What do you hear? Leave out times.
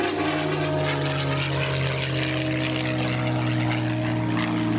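Packard-built Rolls-Royce Merlin V-12 engine of a P-51D Mustang, with its propeller, running steadily in flight.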